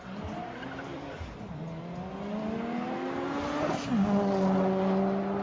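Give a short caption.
Drag-racing cars, including a Toyota Celica GT4 ST205 with its turbocharged four-cylinder, accelerating hard down the strip.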